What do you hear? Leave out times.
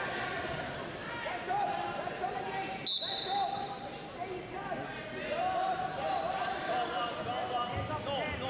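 Overlapping shouts of coaches and spectators in a large echoing gym.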